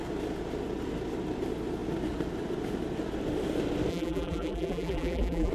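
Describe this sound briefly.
Loud, steady wind buffeting the camera's microphone as it is carried along at speed.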